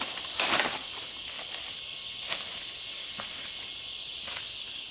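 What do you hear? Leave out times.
Steady chorus of forest insects, a shrill buzzing held on several high pitches.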